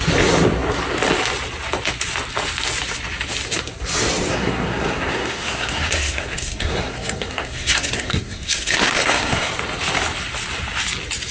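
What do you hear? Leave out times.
Blocks of dyed BSN gym chalk crushed and crumbled by hand: irregular crunchy crackles and snaps over soft powdery crumbling, with several sharper cracks spread through.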